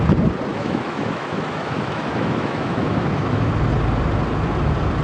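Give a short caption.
Singer DLS Porsche 911's air-cooled flat-six running steadily as the car creeps along at low speed close by, over the rumble of surrounding traffic.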